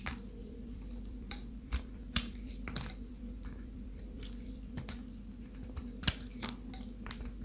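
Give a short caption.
A knife cutting through dry, crumbly bar soap: irregular sharp crunches and cracks, some close together, over a faint steady hum.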